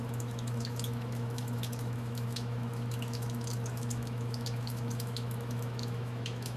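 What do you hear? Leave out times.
Cold tap water running steadily into a lab sink, splashing over a hand and a cryovial held in the stream to thaw frozen cells, with a low steady hum beneath.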